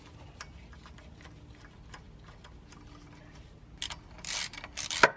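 Ratchet wrench clicking faintly as the bolts of a VW engine's crankshaft pulley are turned, followed by rustling and one sharp click about four and a half seconds in.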